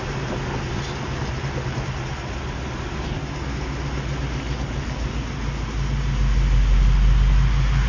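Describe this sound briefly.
1979 Chevrolet Malibu's engine running as the car is driven, much of it heard from inside the cabin.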